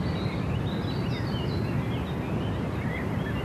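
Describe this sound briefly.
Birds chirping and singing on and off, several short calls at a time, over a steady low background rumble.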